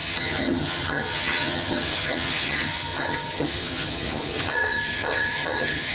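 Veal strips and vegetables sizzling in a hot steel wok, with frequent sharp clinks of a metal spatula striking and scraping the wok, several of them ringing briefly.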